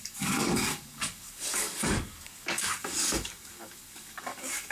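Handling noises at a shoemaker's bench: rustling and scraping, with a sharp wooden-sounding knock a little over one and a half seconds in as the loudest sound.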